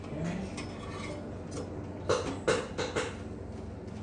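Metal clinking on a gas stove's burner grate, three short knocks in quick succession past the middle, as a phulka is turned over the open flame, over a low steady background.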